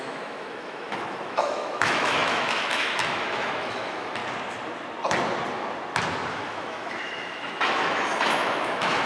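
Spectators in a large gym hall shouting and cheering during a basketball game, the crowd noise rising in sudden bursts about 2, 5, 6 and 8 seconds in, with the odd thud of the ball and squeaks of sneakers on the hardwood floor near the end.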